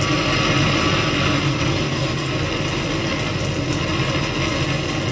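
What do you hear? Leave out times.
Gas hand torch burning steadily as its flame heats the copper fittings of a shower valve for soldering.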